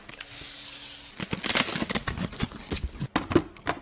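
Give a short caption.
A cardboard shipping box and its packaging being handled and opened: rustling and tearing with a string of sharp knocks and clicks, two of them louder than the rest.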